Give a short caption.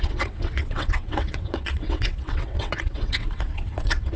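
Close-miked chewing of mouthfuls of a rice meal eaten by hand, with many small wet mouth clicks all through.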